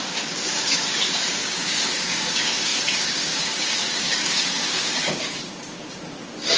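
Tap water running steadily into a sink, switched on just after the start and stopping about five seconds in. A short, sharp noise follows near the end.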